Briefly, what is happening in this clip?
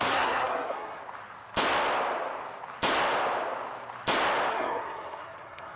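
Pistol shots on an outdoor range.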